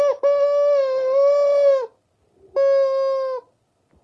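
Rubber chicken toy squeezed, giving long squawks at a steady pitch that sag in pitch as each runs out of air: three in all, the longest about a second and a half, with a shorter one near the end.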